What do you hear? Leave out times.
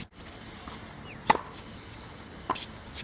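Tennis ball struck with a racket during a baseline rally on a hard court.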